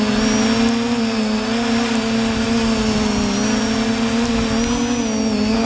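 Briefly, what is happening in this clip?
TBS Discovery quadcopter's four brushless motors and propellers whining steadily in flight, heard from on board.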